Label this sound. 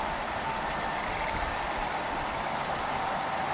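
frog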